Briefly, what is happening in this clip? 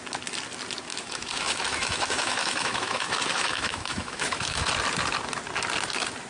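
Plastic ragi flour packet crinkling in the hands while finger millet flour is shaken out of it into a pot.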